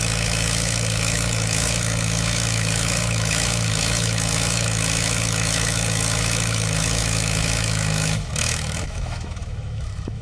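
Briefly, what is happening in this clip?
International Harvester Farmall tractor engine pulling a weight-transfer sled at full throttle, a loud, steady drone.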